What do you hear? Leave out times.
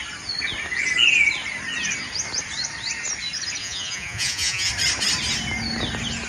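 Dawn chorus of many birds, a steady mix of overlapping short chirps and calls.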